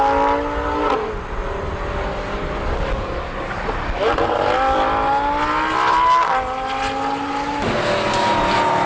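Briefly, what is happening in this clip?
Sports cars driving past at speed on a race circuit, among them an Audi R8 with its 5.2-litre V10: engine notes rise and fall as the cars accelerate and go by, with a few abrupt cuts from one pass to the next.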